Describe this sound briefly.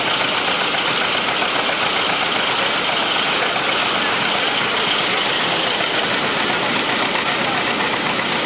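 Engine-driven rice threshing machine running steadily while rice bundles are fed into it, a dense, even mechanical noise.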